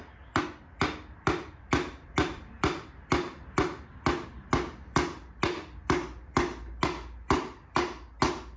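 The rubber-gripped handle end of a hammer taps the crown of a piston in a steady, even series of knocks, a little over two a second. This drives the piston and its ring-compressed rings down out of the ring compressor into the cylinder bore of a Mercruiser 3.0 four-cylinder block.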